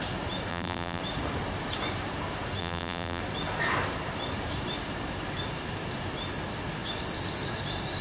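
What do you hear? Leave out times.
Crickets and other insects calling in the woods.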